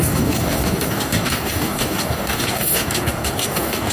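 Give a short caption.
Loaded sugarcane bins of a narrow-gauge cane train rolling past, their steel wheels clattering continuously over the rail joints.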